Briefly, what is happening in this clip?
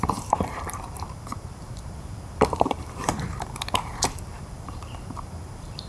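Handling sounds of small objects: scattered clicks and clinks.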